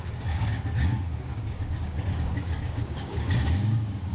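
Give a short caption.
Car engine revving up and down repeatedly as the car is driven hard off-road.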